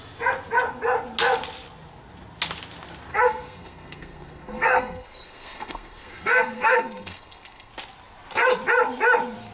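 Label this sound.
dog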